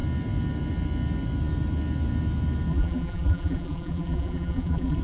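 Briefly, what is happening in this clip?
Boeing 737-700 jet engines heard from inside the passenger cabin: a deep, steady rumble with several faint, steady whine tones above it.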